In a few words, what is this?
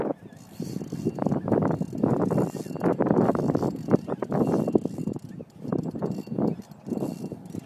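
fishing reel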